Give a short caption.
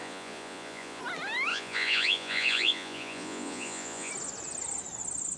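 Outdoor wildlife ambience.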